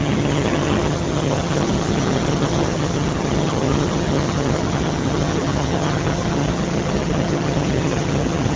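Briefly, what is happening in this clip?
Steady rush of a swollen mountain stream flowing over rocks close by.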